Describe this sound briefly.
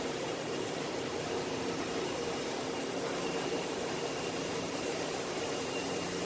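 Makino A88 horizontal machining center's spindle running steadily in its warm-up program at about 1000 rpm.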